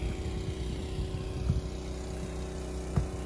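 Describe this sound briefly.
A steady low machine hum, like a small engine running.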